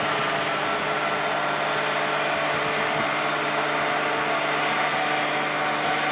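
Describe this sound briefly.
Mobile crane's diesel engine running steadily under load while it holds a tower-crane jib aloft.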